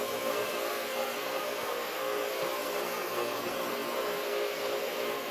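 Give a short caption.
An electric floor-scrubbing machine runs with a steady motor hum.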